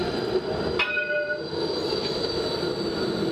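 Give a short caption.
A low-floor tram pulling in to a stop: a steady rumble of the tram on its rails.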